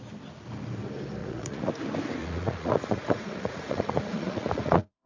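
Glass-bottom boat under way: a steady low engine hum with wind buffeting the microphone in uneven gusts. The sound cuts out completely for a moment about four and a half seconds in.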